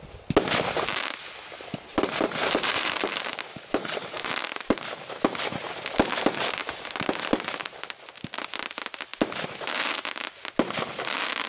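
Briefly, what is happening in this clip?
Multi-calibre firework cake firing: a rapid, irregular series of sharp shots and bursts with hissing between them.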